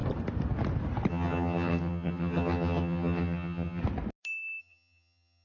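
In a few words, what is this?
fireworks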